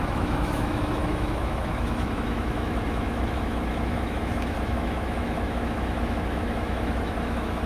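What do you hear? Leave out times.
Scania R truck's diesel engine idling steadily.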